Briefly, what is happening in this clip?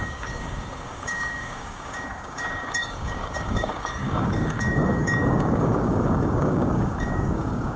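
Bicycle ride heard from a helmet camera.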